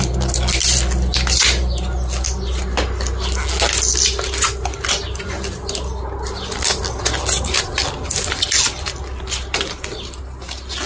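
Insulation paper being scraped and torn off a transformer's copper coil with a scraper and pliers: a run of irregular sharp scrapes, tears and clicks. A low steady hum runs underneath and stops near the end.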